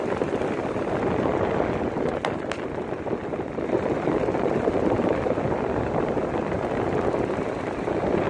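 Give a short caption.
Sharp split air conditioner indoor unit's blower fan running, its airflow rushing across the microphone as a steady wind-like noise that swells and eases a little.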